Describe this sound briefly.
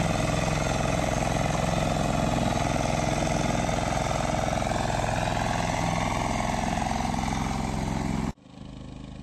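Two-wheel tractor (patpat) engine running steadily close by while pulling a loaded wood trailer through mud, its pitch wavering slightly.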